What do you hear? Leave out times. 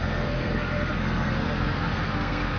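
Tractor's diesel engine running steadily with a low, even hum.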